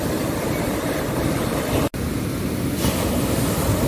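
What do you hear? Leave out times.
Ocean surf breaking on a sandy beach.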